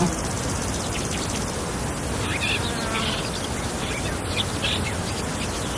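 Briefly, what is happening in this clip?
Outdoor nature ambience: insects chirping steadily.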